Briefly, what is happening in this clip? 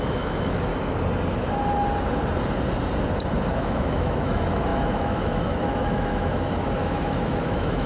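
Steady low rumble of a large container ship's engines and machinery as it passes close by, mixed with harbour ambience.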